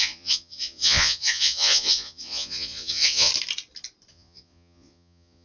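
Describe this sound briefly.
Foil wrapper of a Pokémon card booster pack being torn open and crinkled.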